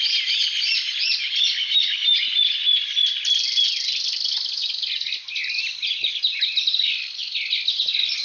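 Several songbirds chirping and trilling together in a dense, busy chorus of high calls, with one bird repeating a short note in a quick even series about two seconds in.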